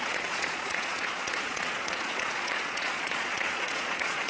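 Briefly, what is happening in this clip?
Audience applauding steadily: dense, sustained clapping that doesn't let up.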